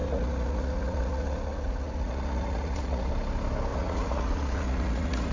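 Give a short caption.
BMW GS Adventure motorcycle engine running steadily while the bike is ridden slowly along a dirt trail.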